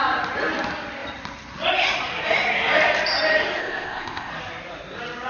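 Juggling balls being caught and dropping with soft thuds on a sports-hall floor, in an echoing hall, mixed with men's voices talking.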